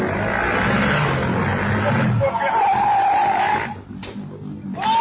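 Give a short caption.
A motorcycle engine running on a street, with people's voices shouting over it.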